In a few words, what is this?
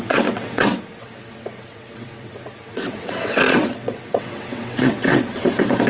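cordless driver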